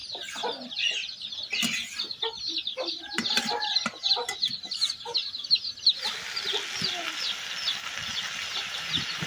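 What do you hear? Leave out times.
Chickens clucking and chicks peeping in quick, dense chirps, over the sizzle of fish and okra frying in a metal kadai.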